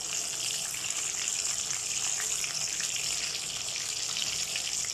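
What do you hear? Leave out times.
Breadcrumb-coated chicken sticks deep-frying in hot oil in a steel wok: a steady sizzling hiss with fine crackles.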